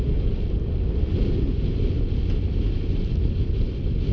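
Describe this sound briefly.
Wind buffeting the microphone of a camera mounted outside a moving pickup truck: a loud, steady rumble.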